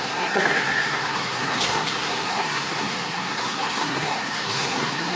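A young macaque gives a short, high-pitched squeal about half a second in. Faint scuffling clicks sit over a steady background hiss.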